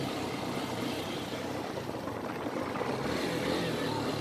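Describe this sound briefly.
Motorcycle engine heard from the rider's seat.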